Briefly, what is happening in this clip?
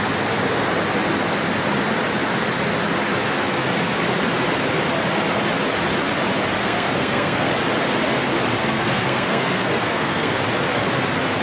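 A steady, even hiss with no distinct events, unchanging throughout.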